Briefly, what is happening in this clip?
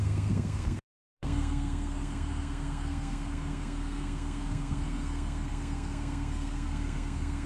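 Underfloor diesel engines of an Irish Rail 22000 Class InterCity railcar running at a standstill, a steady low drone with a held hum.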